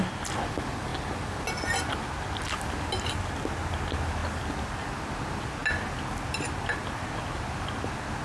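Metal fork clinking and scraping against a ceramic plate while noodles are twirled and picked up: a dozen or so separate light clinks at uneven intervals, the sharpest about five and a half seconds in.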